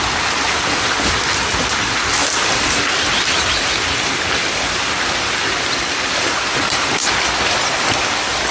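Sticks and brush of a beaver dam cracking and snapping as branches are pulled out and trodden on. A few scattered sharp snaps, the loudest pair near the end, over a steady background hiss.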